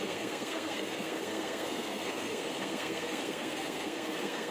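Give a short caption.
Empty steel iron-ore gondola wagons rolling past close by: wheels on rail making a steady, unbroken rumble and rattle.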